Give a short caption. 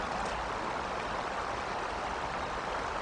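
Steady rushing outdoor background noise on a nest-cam microphone, with occasional low bumps.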